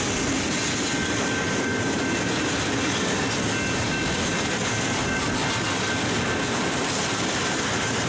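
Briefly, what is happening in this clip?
Cars of a loaded BNSF slab train rolling steadily past at close range: a continuous rumble and clatter of wheels on rail joints, with thin, steady high squeals from the wheels over it.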